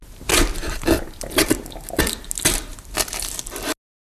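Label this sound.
impacts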